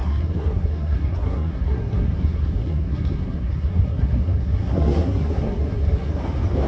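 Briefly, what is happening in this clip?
Hankyu Kobe Line train running, heard from inside the passenger car: a steady low rumble of wheels and running gear.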